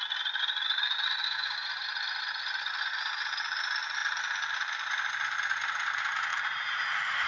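Sound-fitted Bachmann OO model Class 40 diesel locomotive pulling away, its speaker playing the engine and turbocharger's whistle rising in pitch as it powers up. It gets louder near the end as the loco passes close, with the model's mechanism and wheels rattling on the track.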